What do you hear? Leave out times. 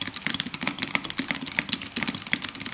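Fast continuous typing on a Baldr 60 custom mechanical keyboard with a glass case, polycarbonate plate, Alpaca V2 linear switches and ePBT keycaps.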